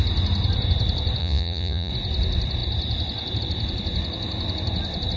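Steady dusk insect chorus: a rapid, high pulsing trill with an even higher constant drone above it. A low rumble of wind on the microphone runs underneath and swells near the end.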